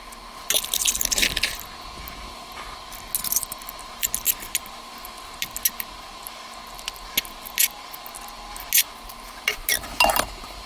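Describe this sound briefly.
A kitchen utensil clinks and scrapes against a stainless steel pan while pappardelle is tossed in thick tomato ragu, with a steady hum underneath.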